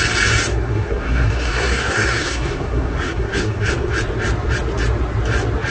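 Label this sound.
safety razor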